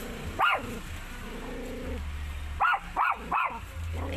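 Dog barking five times in short, sharp barks: once near the start, then four in quick succession over the last two seconds.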